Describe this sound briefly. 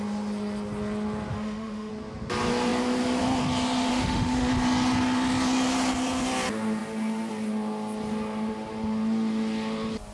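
Peugeot 205 race car's four-cylinder engine running hard at high revs as it climbs past, its pitch stepping down and up several times. The sound cuts off and restarts abruptly a few times.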